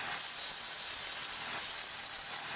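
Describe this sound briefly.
Wood lathe running with a turning tool cutting a spinning wooden spindle: a steady hiss of the cut over the hum of the motor.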